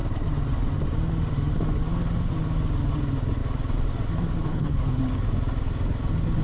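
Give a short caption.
Motorcycle riding over gravel: a loud rough rush of tyre and wind noise over the engine.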